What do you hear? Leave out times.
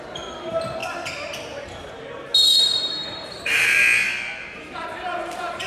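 Basketball bouncing on a hardwood gym court, with voices echoing through the large hall. A few short high-pitched sounds cut through.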